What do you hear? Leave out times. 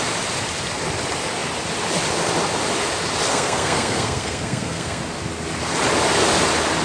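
Small ocean waves breaking and washing up onto a sandy beach.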